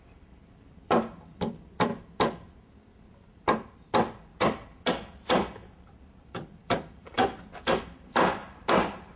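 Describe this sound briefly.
Framing hammer driving nails into wooden cripple studs, sharp strikes in runs of several blows with short pauses between.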